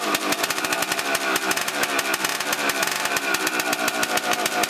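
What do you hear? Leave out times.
A 1978 Harley-Davidson MX250's two-stroke single-cylinder engine being kick-started.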